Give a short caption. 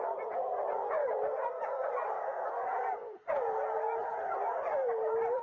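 Hunting hounds baying and howling without pause, several voices overlapping in rising and falling glides. It is the bay of hounds with a wild cat treed above them.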